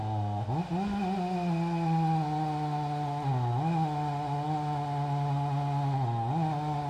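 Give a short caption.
Two-stroke chainsaw cutting into the base of a dead tree to fell it. The engine runs steadily.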